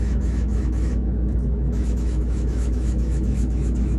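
Pen tip scratching on sketchbook paper in many short, quick strokes as curly fur lines are drawn, faint over a steady low room hum.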